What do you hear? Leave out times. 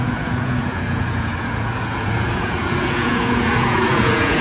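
Road traffic on a city street: motor vehicles passing, with a steady low engine hum and tyre noise that swells and eases.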